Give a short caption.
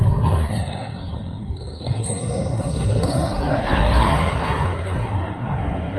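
Futsal ball being kicked and bouncing on a wooden gym floor, with players' feet on the court and their voices, all echoing in a large hall.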